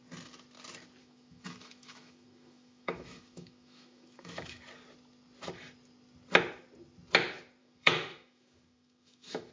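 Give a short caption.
Kitchen knife cutting peeled mango into pieces on a wooden cutting board: irregular knocks as the blade goes through the fruit onto the board.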